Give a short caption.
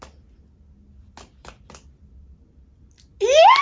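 Soft taps of fists on open palms, two quick rounds of three beats each, from a silent game of rock-paper-scissors.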